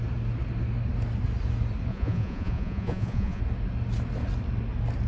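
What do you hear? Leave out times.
A boat's engine running steadily, a low, even hum with a few faint clicks over it.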